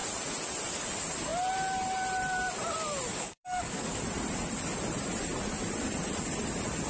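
Waterfall crashing into its plunge pool: a loud, steady roar of falling water. About one and a half seconds in, a person gives one long held shout that falls away at the end, and the sound drops out for a split second just before three and a half seconds in.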